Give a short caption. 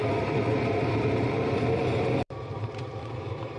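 Handheld gas torch burning steadily, its flame pushed into the opening at the base of a steel burn barrel to light the kindling inside.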